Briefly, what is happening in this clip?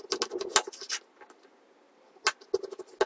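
Knife slicing a peeled zucchini lengthwise into thin strips on a plastic cutting board.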